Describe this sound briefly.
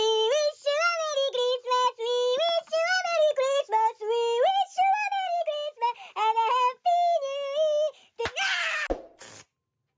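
Cola and soda being poured together into a plastic cup, fizzing faintly, with a few knocks.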